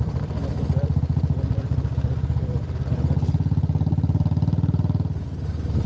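Motorcycle engine running steadily, heard from on the moving bike, with a slight dip in level about five and a half seconds in.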